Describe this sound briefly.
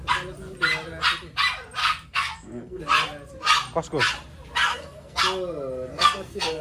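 Dog barking in quick runs of short barks, mixed with a few longer wavering calls.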